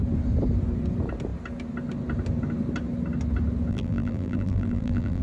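Steady low hum of running machinery, with a run of light, evenly spaced clicks, about five a second, starting about a second in.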